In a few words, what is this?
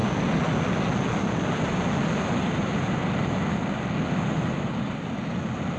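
jet engine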